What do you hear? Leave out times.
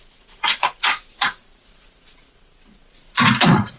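Large sheets of paper artwork rustling and flapping as they are handled at a desk.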